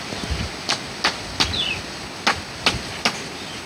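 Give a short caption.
Six sharp knocks in two quick runs of three, as a long bamboo pole is worked up among coconut palm fronds, over a steady outdoor hiss.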